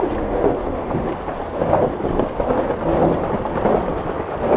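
Wind buffeting the microphone and water rushing along the hulls of a Tornado catamaran sailing at speed: an uneven, rumbling wash of noise with irregular swells.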